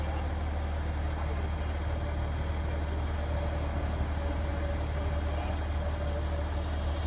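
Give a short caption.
Crane truck's diesel engine idling steadily, a constant low hum.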